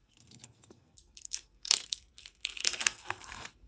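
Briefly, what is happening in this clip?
A thin dried film of clear glitter slime being peeled off plastic and wooden dishes, crackling and tearing in irregular stretches with short pauses and sharp little clicks.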